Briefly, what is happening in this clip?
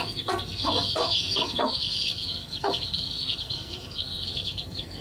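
Chicks peeping, a constant stream of rapid high chirps.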